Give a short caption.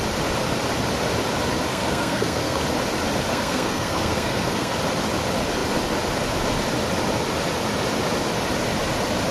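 Waterfall pouring over rock into a pool: a steady rush of falling water.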